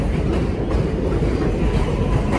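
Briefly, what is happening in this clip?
New York City subway 7 train of R188 cars rolling past at close range: a steady loud rumble with wheels clattering over rail joints.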